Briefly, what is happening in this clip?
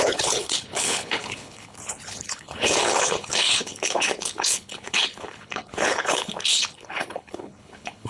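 Close-miked shells of whole prawns crackling and snapping as they are twisted apart and peeled by hand, in a run of crunchy bursts, several of them louder.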